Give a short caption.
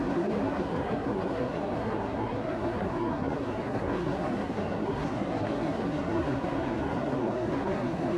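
Freight train cars rolling past in a steady rumble of steel wheels on rail, with clickety-clack from the rail joints.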